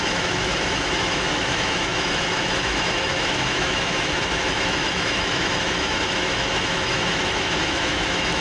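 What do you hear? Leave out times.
Steady cockpit noise of a Fouga Magister in flight: its twin Turbomeca Marboré turbojets are running with a constant high whine over an even rush.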